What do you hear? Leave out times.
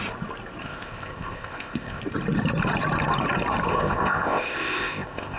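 Scuba diver's regulator exhaling, heard underwater.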